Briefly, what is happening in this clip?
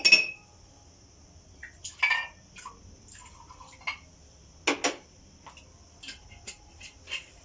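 Kitchenware being handled: scattered clinks and knocks of glass and dishes.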